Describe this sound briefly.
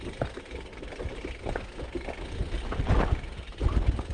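Gravel bike ridden slowly over a rough forest trail, with scattered clicks and knocks from the bike and the ground.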